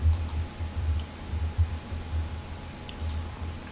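A few faint computer mouse clicks over a steady low hum.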